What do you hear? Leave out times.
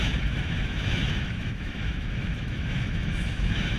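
Wind rushing over the microphone of a camera ridden on a galloping racehorse, with the dull beat of hooves on turf underneath.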